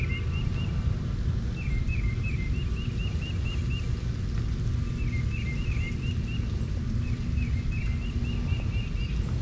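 A songbird singing a short stepped, trilling phrase, four times with pauses between, over a steady low rumble.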